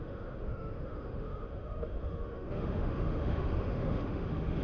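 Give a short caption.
Steady rush of wind over the camera microphone as the hang glider flies, with two brief dips.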